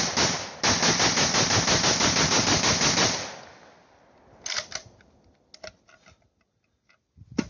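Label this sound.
shotgun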